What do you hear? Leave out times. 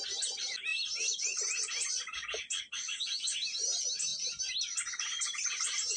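Dense, continuous chirping and twittering of small birds, many short calls overlapping.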